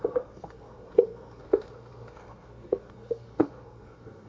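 Irregular short clicks and taps, about two a second, of plastic barbecue-sauce bottles and zip-top freezer bags being handled on a countertop.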